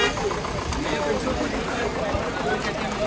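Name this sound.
ambience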